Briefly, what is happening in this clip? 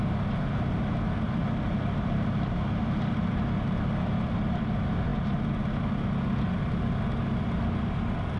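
An engine running steadily at an even pace.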